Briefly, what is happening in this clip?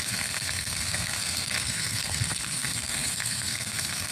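Chicken feet frying in hot oil in a metal pan.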